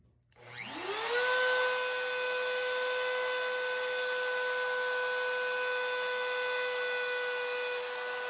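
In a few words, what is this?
router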